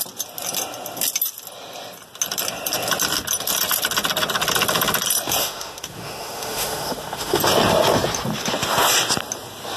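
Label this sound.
keys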